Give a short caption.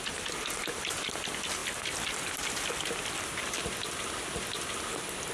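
Scrambled egg pieces tipped from a steel bowl, pattering down onto fried rice in a large iron wok.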